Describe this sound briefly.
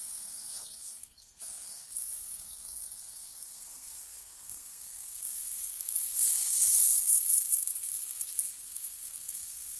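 Small birds chirping faintly.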